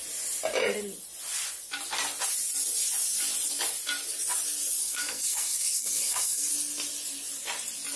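Chicken curry sizzling in an earthenware clay pot, stirred with a slotted spatula that scrapes repeatedly against the pot's sides. One short, louder sound comes about half a second in.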